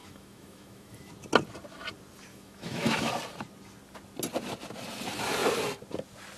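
Plastic snake tubs being handled in a rack: a sharp knock, then two stretches of plastic scraping as a tub slides along a shelf.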